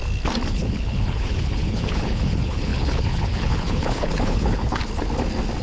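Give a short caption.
Wind rushing over the microphone as a steady, loud rumble, broken by frequent short knocks and rattles.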